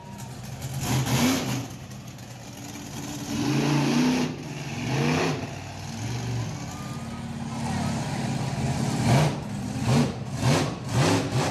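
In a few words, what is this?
monster truck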